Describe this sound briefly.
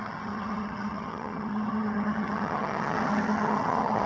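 Cars passing on a multi-lane road.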